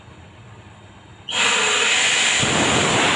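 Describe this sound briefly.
Liquid-oxygen tank trailer venting gas through a valve.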